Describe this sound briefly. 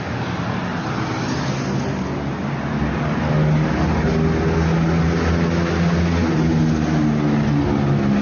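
Busy city road traffic with engines running.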